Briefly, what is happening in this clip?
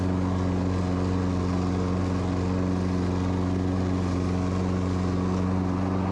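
Toro Personal Pace self-propelled lawn mower's Briggs & Stratton 190cc engine running at a steady speed while mowing grass.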